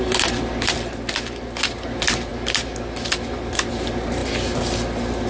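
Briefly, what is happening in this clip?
Pages of a disc-bound planner being pressed back onto its discs.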